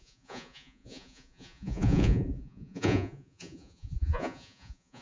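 A door being opened and handled: one heavy thump about one and a half seconds in, then sharp clicks a second later and again near the end, with lighter knocks between.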